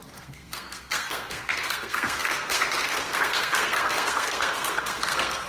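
Audience applauding. It starts about a second in and eases off a little near the end.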